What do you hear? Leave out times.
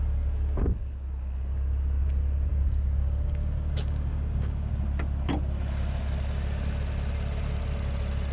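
Chevrolet Camaro's engine running at idle, a steady low hum with louder mechanical noise while the engine bay is exposed.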